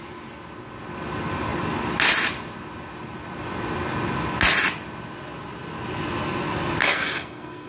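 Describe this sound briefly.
Gasless flux-core MIG welding on thin galvanized steel with a Multipro MIG-MMA/TIG 160 A-SC set near 50 amps.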